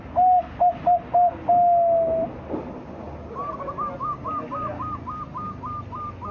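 Five-month-old zebra dove (perkutut, Bangkok line) cooing: four short notes and then one long held note, the loudest part. From about the middle, a fainter, quicker run of about a dozen higher notes follows, roughly four a second.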